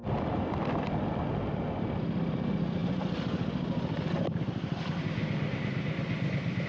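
Small single-cylinder engine of a Honda Ruckus scooter running steadily as it is ridden, with wind on the microphone. The sound drops out briefly near the start.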